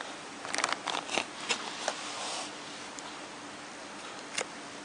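Handling noise of packaging: a few short crinkles and clicks over the first couple of seconds, then a steady hiss with a faint hum and one more click near the end.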